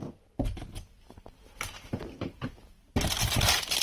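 Plastic packaging wrap and cardboard box flaps rustling and crinkling as hands rummage in the box and pull out a plastic-wrapped foam bottle. The crinkling is sparse at first and becomes loud and dense about three seconds in.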